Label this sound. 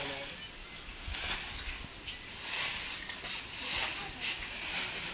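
broom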